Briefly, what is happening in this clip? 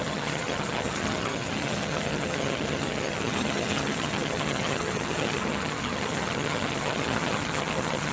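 Waterfall water cascading, a steady, even rush.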